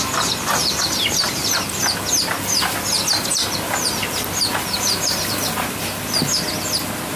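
Birds chirping: many short, high chirps overlapping one another, busiest through the middle.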